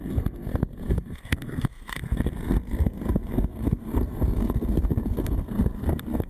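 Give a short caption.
Toboggan sled running down a stainless steel slide trough.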